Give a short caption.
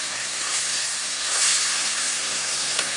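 Tomato and spice masala sizzling as it fries in hot oil in a nonstick pot, a steady hiss with a few louder swells. A silicone spatula stirs it through the later part.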